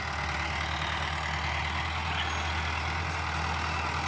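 Mahindra Arjun 605 DI tractor's turbocharged four-cylinder diesel engine running steadily as it pulls a field implement, a low even drone that grows a little louder in the first second as the tractor comes closer.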